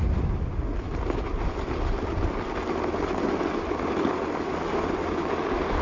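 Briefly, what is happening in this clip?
Wind rushing over a chest-mounted action camera's microphone, mixed with the hiss of an alpine snowboard's edge carving groomed snow.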